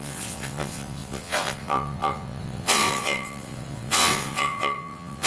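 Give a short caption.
Hammer blows on a stuck rear brake rotor, struck between the wheel studs to knock it off the hub. There are about seven blows, the last three the loudest, and each leaves the cast-iron rotor ringing with a metallic clang.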